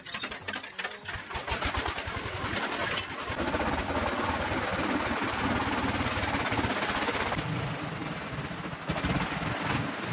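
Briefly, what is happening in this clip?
Engine of a farm three-wheeler starting up.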